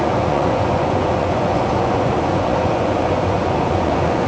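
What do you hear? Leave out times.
Steady roar of jet engine and airflow noise heard inside a refueling tanker aircraft, with a faint steady hum.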